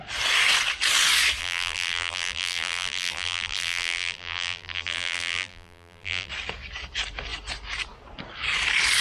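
A hand finishing tool scraped in repeated strokes over fresh, wet concrete at the slab's edge. First come long strokes, then a run of short quick ones about two-thirds through, and one more long stroke near the end.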